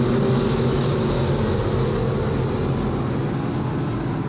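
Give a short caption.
A field of B-Modified dirt-track race cars' V8 engines running loud and steady as the pack laps the oval.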